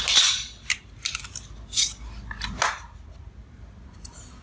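Steel ruler and steel L-square being handled and laid on a drawing sheet: several sharp metallic clicks and taps, the loudest about half a second in, the last near three seconds.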